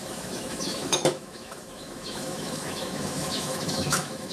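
Minced pork scraped from a bowl into a wok of simmering chili paste and stirred in with a metal spatula: clinks of bowl and spatula against the wok over the sizzle of the sauce. There are two sharp clinks, about a second in and near the end.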